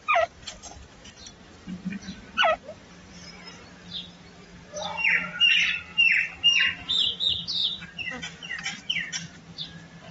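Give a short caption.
Caged grey francolins (teetar) calling.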